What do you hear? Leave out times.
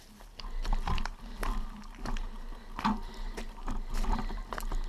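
Footsteps crunching on a stony forest trail over a steady rushing noise on a body-worn camera's microphone, with irregular clicks and scrapes of stones underfoot.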